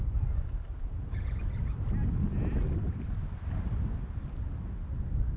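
Gusty wind buffeting the microphone, a steady low rumble ahead of an approaching storm.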